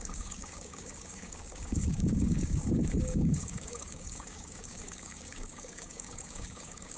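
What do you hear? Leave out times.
Small garden-pond waterfall trickling steadily, with a few low rumbles on the microphone.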